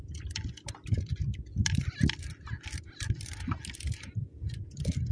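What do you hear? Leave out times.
Irregular clicking and light rattling over dull knocks and rubbing, as fishing tackle is worked by hand.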